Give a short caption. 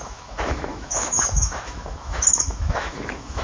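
Footsteps on a sandy river bank and through dry grass, with scattered rustles and knocks.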